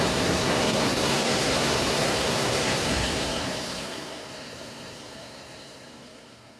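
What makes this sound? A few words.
fountain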